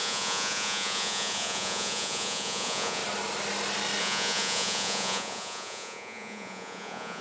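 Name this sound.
cut-off saw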